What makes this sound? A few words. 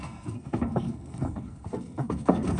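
cattle hooves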